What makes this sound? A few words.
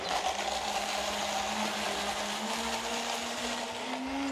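blender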